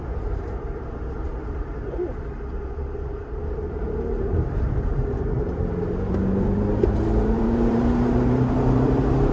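2022 VW Polo GTI's 2.0-litre turbocharged four-cylinder engine heard from inside the cabin, running under light load at first, then pulling with its pitch and loudness climbing steadily from about three and a half seconds in until near the end.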